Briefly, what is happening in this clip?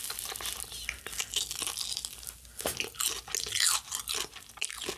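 Close-miked biting and chewing of a fried pizza-flavoured cheese ball: a run of short clicks and mouth smacks.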